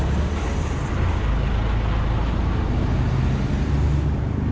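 Diesel engine of a route minibus passing close by, a steady low rumble over general street traffic noise.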